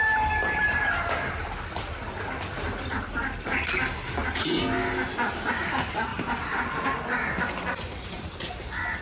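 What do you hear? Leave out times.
Chickens calling in a run of short calls.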